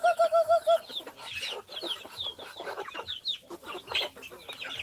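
A flock of chickens clucking and chirping as they crowd in to peck at scattered feed. A quick run of pulsed calls in the first second, then short, high, falling chirps.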